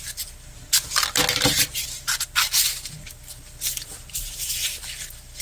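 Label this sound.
paper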